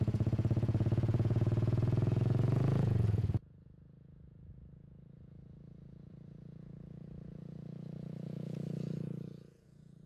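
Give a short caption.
Home-built Honda 67-style motorcycle's small single-cylinder four-stroke engine catching after a kick start and running loudly at a standstill.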